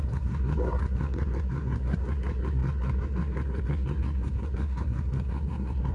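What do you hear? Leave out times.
Turbocharged Mazda Miata four-cylinder engine and exhaust heard from inside the cabin while driving, a steady drone with small shifts in pitch as the throttle changes.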